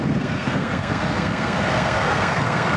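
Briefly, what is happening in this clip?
Diesel engines of a Vögele Super 1800-2 asphalt paver and a Mercedes tipper semi-truck running steadily while the truck's raised trailer tips asphalt into the paver.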